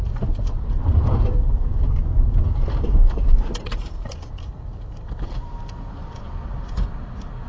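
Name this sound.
car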